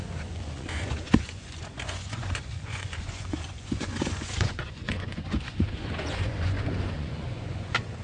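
Enduro dirt bike engine running low at idle while the bike is worked over rocks, with scattered knocks and scrapes of the bike and boots against rock, the sharpest about one and a half seconds in and again near the end.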